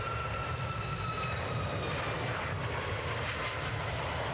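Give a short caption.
Jet airliners on their takeoff runs at full thrust, one after the other.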